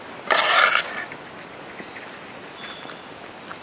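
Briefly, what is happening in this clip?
A metal spoon scraping and clinking in a metal pan while scooping stuffing into a bell pepper. It starts with two sharp clicks.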